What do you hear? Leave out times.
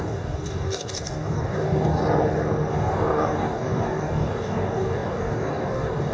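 City park background noise.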